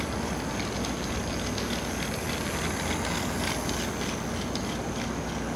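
Toy Taiwan High Speed Rail train, battery-powered, running on blue plastic track: a steady high-pitched motor whine over rapid clicking of the wheels on the track. It gets a little louder as the train passes close by about three and a half seconds in.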